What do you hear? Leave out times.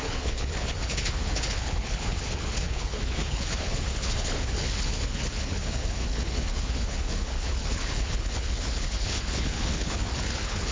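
Freight train cars rolling past close by: a steady heavy rumble of steel wheels on rail, with scattered clicks as the wheels cross rail joints and a thin high squeal over the top.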